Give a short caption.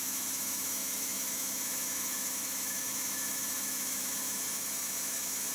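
Milling machine cutting aluminium: an 8 mm end mill machining bolt-head pockets into a plate, running steadily.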